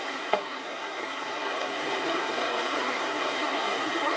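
Steady hiss of a gas hand torch's blue flame burning, a little louder after about two seconds, with a small click about half a second in.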